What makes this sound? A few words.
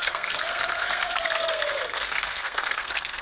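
applause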